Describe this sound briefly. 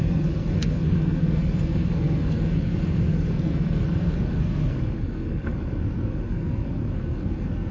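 Mark VII car wash spraying water and soap over a car, heard from inside the cabin.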